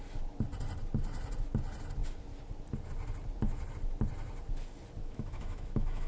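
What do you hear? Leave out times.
HB pencil drawing on copy paper: short bursts of graphite scratching as small strokes are sketched, with brief pauses between them.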